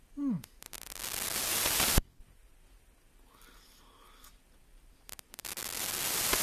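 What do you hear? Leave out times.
Chewing a dry, brownie-like snack cake.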